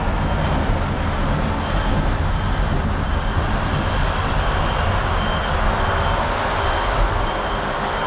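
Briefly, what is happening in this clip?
Steady road and traffic noise of a Honda CR-V driving through city streets: tyre and engine rumble with passing traffic.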